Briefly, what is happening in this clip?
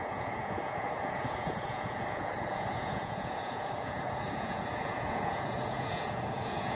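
Claas Lexion 580 combine harvester running as it cuts wheat: a steady engine drone that grows louder as the combine draws nearer.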